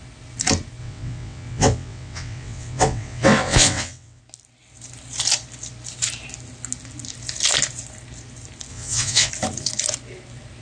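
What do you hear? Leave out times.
Slime being squeezed and kneaded by hand: irregular soft squelches with scattered sharp little pops and crackles.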